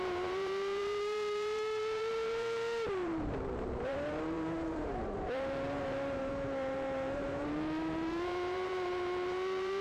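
Micro sprint car's engine heard very loud from the cockpit during a dirt-track race: the revs climb steadily for about three seconds, drop sharply as the driver lifts for a turn, then pick up again about five and a half seconds in and climb steadily once more down the straight.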